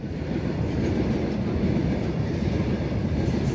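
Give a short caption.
Freight train of open hopper wagons rolling past close by: a loud, steady rumble and clatter of steel wheels on the rails, with brief high-pitched wheel screeches a few times.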